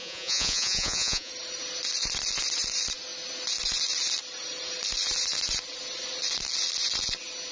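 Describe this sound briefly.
Stick-welding arc of a 2.6 mm E6013 electrode, crackling and hissing as it burns along the joint, over a steady hum.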